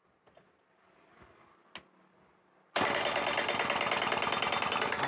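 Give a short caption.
Impact wrench hammering rapidly on the front variator pulley nut of a Honda Vario 125's CVT, undoing it to take off the roller housing.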